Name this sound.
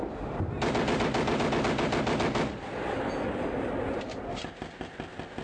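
machine gun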